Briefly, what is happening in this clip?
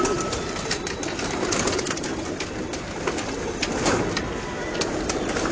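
A loft full of domestic pigeons cooing steadily together, with wings flapping now and then as birds take off and land on the perches.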